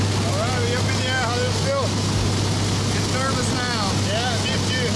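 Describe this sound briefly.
Steady loud drone of a jump plane's engine and propeller, heard from inside the cabin, with a low hum that holds throughout.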